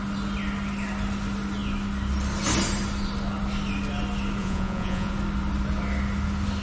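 Steady low mechanical hum of workshop background, with short bird chirps now and then and a single sharp metallic knock about three seconds in as a wrench is worked on a diesel injector.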